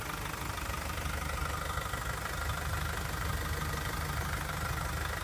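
Nissan Navara D22's 2.5-litre turbodiesel engine idling steadily, running smoothly with the usual diesel clatter.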